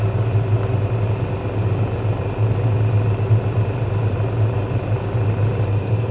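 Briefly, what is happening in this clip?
A ko-max Silence CAM 200 dental extraction unit running on its fourth speed together with the compressor for a dental ceramic furnace: a steady mechanical hum with a low drone.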